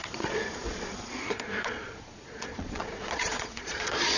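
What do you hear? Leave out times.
Handling noise: a hand on a plaque, a picture frame and the phone makes a handful of sharp clicks and taps.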